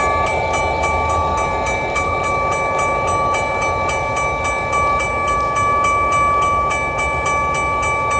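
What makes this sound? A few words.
crossing bell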